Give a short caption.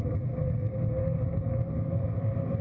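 A vehicle under way at a fairly steady speed: a continuous engine hum with road noise, its pitch drifting slowly up and down.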